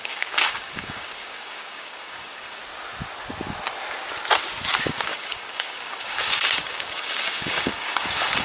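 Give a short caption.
Footsteps outdoors: irregular crunches and knocks of someone walking over uneven ground.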